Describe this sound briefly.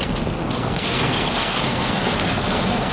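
Heavy rain falling steadily and loudly, with a low rumble underneath.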